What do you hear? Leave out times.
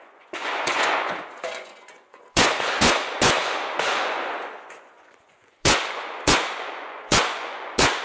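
Eleven shots from a 9mm Glock pistol fired in three quick strings of three, five and three, each shot ringing out and echoing as it fades.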